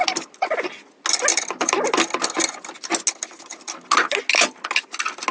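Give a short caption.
Irregular metallic clinks, taps and rattles of hand tools and loose parts as an NP207 transfer case is unbolted and its case split in half.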